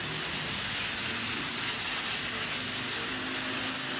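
Double-decker bus engine running as the bus pulls along a wet city street, over a steady noise of traffic and tyres on the wet road.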